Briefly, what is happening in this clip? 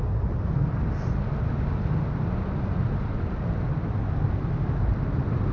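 Wind buffeting the microphone of a handheld camera in flight on a tandem paraglider: a steady, deep rush of wind noise.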